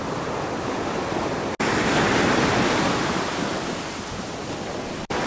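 Ocean surf washing onto a beach: a steady rush, with one wave breaking louder just after the sound cuts out briefly about one and a half seconds in, then fading away over a couple of seconds. The sound cuts out briefly again near the end.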